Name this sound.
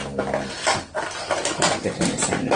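dog snoring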